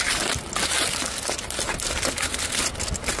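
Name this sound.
aluminium foil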